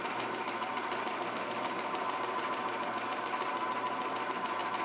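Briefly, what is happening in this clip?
Metal lathe running steadily while its cutting tool turns down a steel bar, throwing off chips: a continuous machine whir with a high, steady cutting tone over it.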